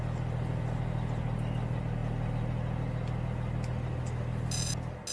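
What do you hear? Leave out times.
Kenworth C500 truck's diesel engine running under load while driving, heard from inside the cab, its note rising and falling with the throttle.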